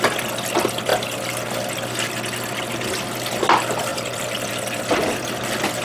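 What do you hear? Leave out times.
Water of a Kaizo waterfall spray booth running steadily down its back panel and into the tray, with a steady low hum under it. A few light knocks.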